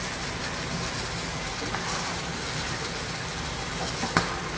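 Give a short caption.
Yellow bell pepper sizzling as it roasts directly on glowing charcoal embers: a steady hiss with a few sharp crackling pops from the coals.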